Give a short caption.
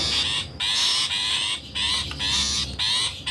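Long-tailed shrike (pentet) calling in rapid, closely repeated notes, one call after another without a break, a bird-trapping lure recording meant to draw in wild shrikes.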